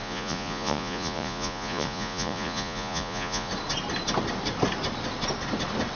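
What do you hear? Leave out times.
Narrow-gauge 0-4-0 steam locomotive pulling passenger coaches along the track, with many rapid clicks from the wheels and running gear over a steady running noise, growing louder as the train comes closer.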